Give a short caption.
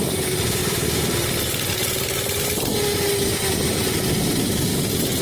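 Mini bike's small engine running under way.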